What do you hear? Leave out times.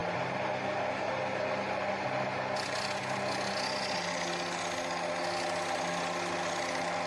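Lathe turning a large wooden disc, the tool cutting into the spinning wood with a steady rasping hiss as shavings fly.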